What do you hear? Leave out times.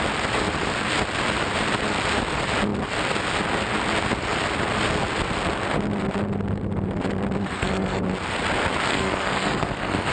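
Onboard sound of a ParkZone Radian electric RC glider in flight: loud rushing wind over the microphone, with the electric motor and propeller humming at a steady pitch.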